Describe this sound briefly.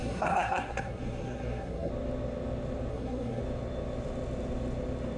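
Steady indoor mechanical hum, a low drone with several held tones.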